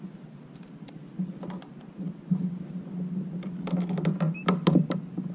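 Spinning rod and reel being worked: a run of small clicks and light rattles, densest about three and a half to four and a half seconds in, over a low steady hum.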